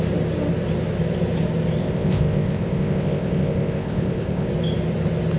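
Steady low hum of a small motor with a constant low tone, and a short click near the end.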